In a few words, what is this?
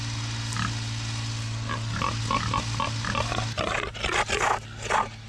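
pig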